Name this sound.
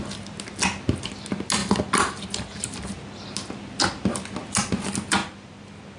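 slime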